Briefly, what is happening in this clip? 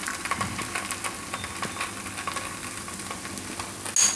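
Oil sizzling and crackling under semolina appe frying in a non-stick appe pan.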